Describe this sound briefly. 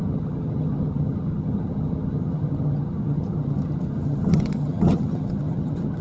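Road and engine noise inside a moving car's cabin, a steady low rumble.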